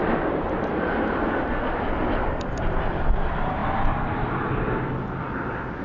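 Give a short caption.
Boeing 777-200ER's GE90 jet engines on final approach.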